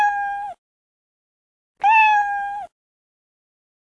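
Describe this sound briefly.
Domestic cat meowing.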